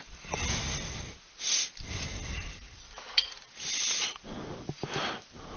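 A person breathing audibly through the nose close to a headset microphone: a run of short breaths, about one every second. A single faint click comes about three seconds in.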